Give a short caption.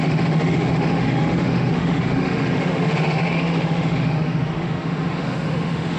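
Chiltern Railways Class 68 diesel-electric locomotive pulling away with its coaches.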